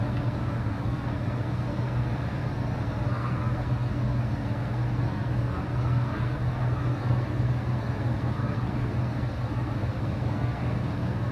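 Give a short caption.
Vehicle engines idling with a steady low hum.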